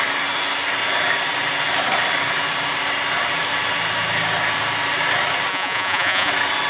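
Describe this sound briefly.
Electric hand mixer running steadily, its beaters whisking eggs until fluffy in a glass bowl.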